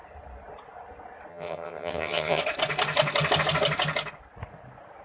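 Sewing machine stitching through layered blouse fabric: a quick, even run of needle strokes starts about one and a half seconds in and stops a little after four seconds.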